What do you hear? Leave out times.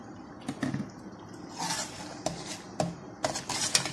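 Metal ladle scraping and clinking against a metal cooking pot while stirring chicken through a thick yogurt and onion paste.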